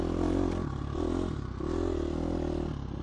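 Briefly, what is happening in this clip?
GasGas 350 four-stroke dirt bike engine under riding load.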